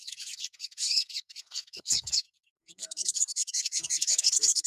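Olive-backed sunbird singing in full voice: quick, high twittering chirps that break off briefly about halfway through, then come back as a dense, fast run of twitters.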